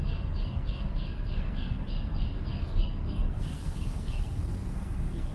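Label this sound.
bird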